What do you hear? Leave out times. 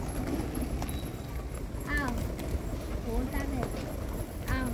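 A large flock of feral rock pigeons.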